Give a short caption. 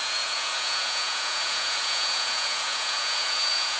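Power drill motor starting up and spinning with a high, steady whine.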